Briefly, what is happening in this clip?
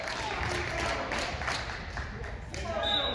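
Basketball dribbled on a hardwood gym floor, with repeated bounces, sneaker squeaks and players' and spectators' voices echoing in the gymnasium.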